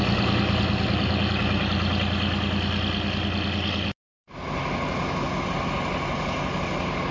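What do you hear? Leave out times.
GE GEK-class diesel-electric locomotive 4042, running light.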